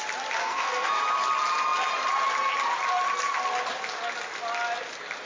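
Crowd applauding, with voices calling out over the clapping. The sound swells about a second in and fades toward the end.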